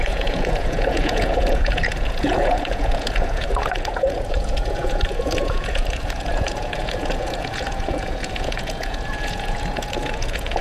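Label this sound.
underwater water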